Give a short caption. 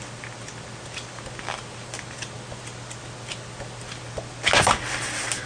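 Pages of a paper sticker book being handled and flipped: scattered light paper ticks and clicks.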